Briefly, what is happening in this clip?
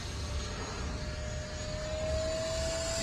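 Battery-electric 3D-printed RC Mirage 2000 jet in flight.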